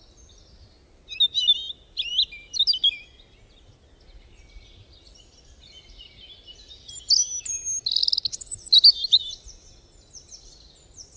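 Small songbirds chirping and singing in short bursts of quick, high chirps: a cluster about one and a half seconds in, and a longer, louder run from about seven and a half to nine and a half seconds in, with a few faint chirps near the end.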